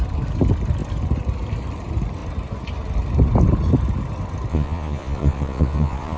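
Wind buffeting the microphone of a camera on a moving bicycle: an irregular low rumble with gusty swells, strongest about halfway through.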